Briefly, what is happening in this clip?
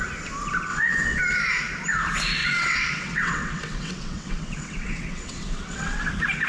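Wild birds calling.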